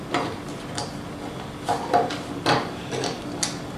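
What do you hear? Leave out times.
Plastic Lego bricks clicking and tapping as they are handled and pressed together.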